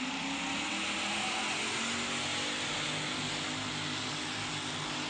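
A competition pulling tractor's engine running loud at high revs, its pitch climbing slightly in the first second and then holding steady.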